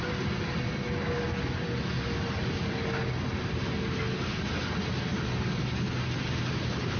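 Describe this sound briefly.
Freight train of covered hopper cars rolling steadily past, steel wheels clicking over the rail joints.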